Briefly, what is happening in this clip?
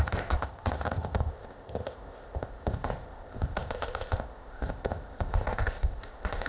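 Typing on a computer keyboard.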